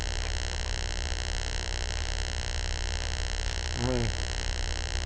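Steady low hum under an even hiss, with a short voiced 'hm' from a man about four seconds in.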